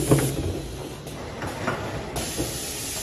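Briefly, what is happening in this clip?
Two-cavity PET stretch blow moulding machine running.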